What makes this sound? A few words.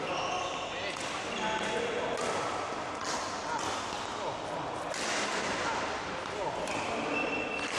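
badminton racket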